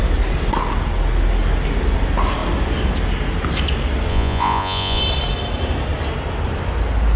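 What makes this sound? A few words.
tennis ball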